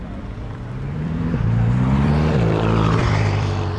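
BMW performance car accelerating past, its engine and exhaust note climbing in pitch and dropping sharply at two quick upshifts, loudest as it goes by.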